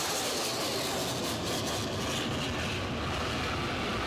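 HAL Tejas fighter's single jet engine, a GE F404 turbofan, passing overhead and climbing away: a loud, steady rushing noise with a deep rumble underneath.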